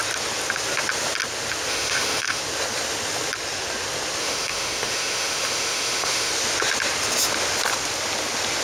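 Outdoor ambience: a steady hiss with irregular short, sharp clicks and taps scattered through it.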